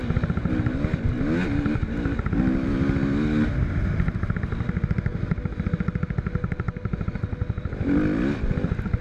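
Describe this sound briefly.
KTM dirt bike engine revving hard as the bike accelerates along a dirt trail.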